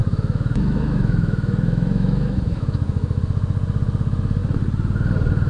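Hero Passion Plus motorcycle's single-cylinder four-stroke engine running steadily at low road speed as the bike rides along, its even firing pulses picked up by a helmet-mounted action camera's external mic.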